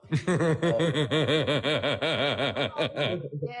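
A person laughing hard: a rapid, even run of ha-ha pulses, about five or six a second, starting about half a second in and lasting some three seconds.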